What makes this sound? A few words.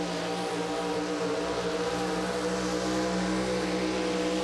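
truck engine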